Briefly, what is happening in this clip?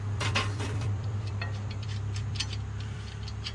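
Scattered sharp metal clicks and clinks as the riding mower's deck-height adjustment lever and bracket are worked by hand.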